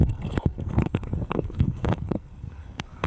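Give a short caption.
Muddy water splashing and rushing against a body-worn camera as a runner wades through a water obstacle.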